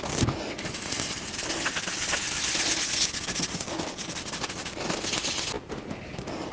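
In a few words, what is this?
scrubbing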